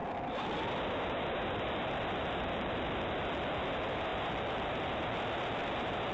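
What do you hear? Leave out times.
Steady rush of wind over a camera riding on a radio-controlled model aeroplane in flight. The motor's faint whine shifts a little in pitch underneath.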